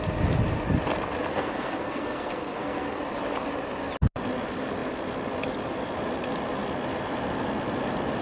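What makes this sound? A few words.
wind noise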